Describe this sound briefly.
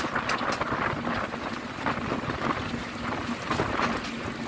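Class 33 diesel locomotive's Sulzer eight-cylinder engine running as the locomotive travels along the line, with wind gusting over the microphone.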